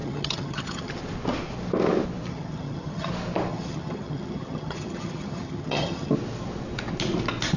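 Scattered clinks and knocks of metal kitchen utensils, bowls and trays, a handful of sharp separate strikes, over a steady low machine hum.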